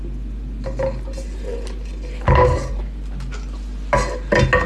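A heavy cooking pot set down on the table with one sharp knock, followed a little later by a few light clinks of utensils against ceramic bowls.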